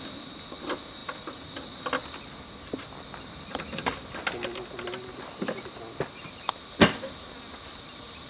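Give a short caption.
Steady high drone of insects in the trees.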